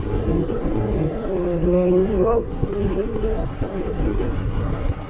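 Motorcycle engine pulling under gentle acceleration, its note climbing slowly and steadily, over wind rush. About halfway through, a short tone rises and falls.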